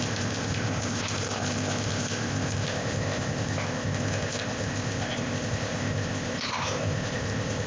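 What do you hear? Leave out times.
Semolina halwa frying in desi ghee in a nonstick pan: a steady low sizzle, with a wooden spatula scraping and tapping against the pan as it is stirred.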